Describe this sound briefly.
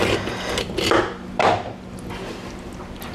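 Knife work on freshly caught bluegills being gutted and cleaned on a cutting board: a few light taps.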